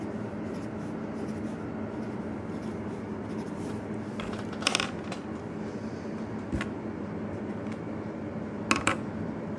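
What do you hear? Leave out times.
Felt-tip marker drawing small circles on paper: many short, faint scratchy strokes over a steady background hum.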